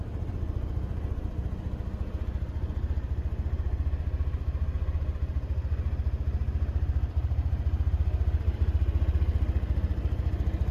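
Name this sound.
scooter engine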